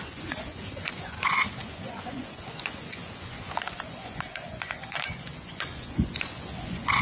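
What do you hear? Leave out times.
Insects trilling in a steady high-pitched chorus, with scattered sharp clicks.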